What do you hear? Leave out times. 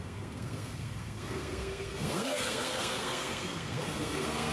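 Several vehicle engines running and revving as they move past, their pitches rising and falling.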